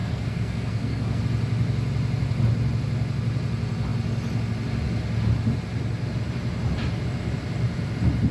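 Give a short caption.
A passenger train running, heard from inside the carriage: a steady low engine hum with wheel and track rumble.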